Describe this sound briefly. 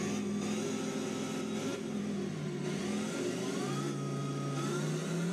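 Ninebot BT2928 engine-sound speaker on an electric kickscooter playing a simulated engine effect.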